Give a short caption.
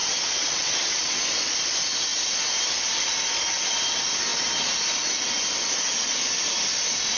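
Freight cars of a long BNSF manifest train rolling past on a curve: a steady, high hiss and grind of steel wheels on rail. Thin squeals from the wheels come and go over it.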